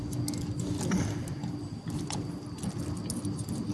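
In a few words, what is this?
dog collar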